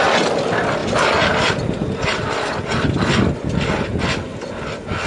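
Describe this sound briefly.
Handcar rolling along the track.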